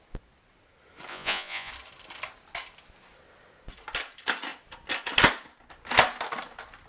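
Plastic Nerf toy blasters being picked up and handled, clattering and clicking in irregular bursts of rattles.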